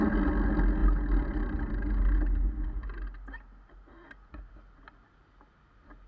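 Wind buffeting and road rumble on a handlebar-mounted bike camera, loud at first and dying away over about three seconds as the bicycle slows to a stop at a red light. Afterwards a few faint, scattered clicks.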